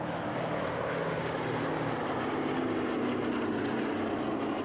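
A Boeing B-17 Flying Fortress passing low overhead, its four Wright Cyclone radial engines running steadily at a loud, even level.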